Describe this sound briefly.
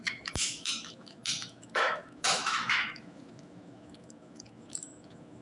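Candy and chocolate-egg wrappers being unwrapped by hand: crinkling and tearing in two clusters of bursts, with a few sharp clicks between, over quiet pauses.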